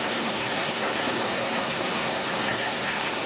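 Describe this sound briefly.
Heavy rain falling in a steady downpour, an even hiss that does not let up.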